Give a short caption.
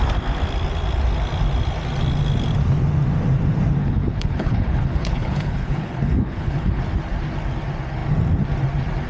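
Wind rushing over the microphone and road rumble while riding a bicycle on the road, loud and gusting.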